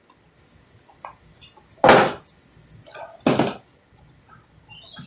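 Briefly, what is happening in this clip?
A cardboard box knocked and bumped on a desk as it is grabbed and handled.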